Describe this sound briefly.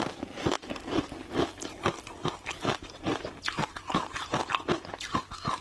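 Matcha-flavoured shaved ice being bitten and chewed.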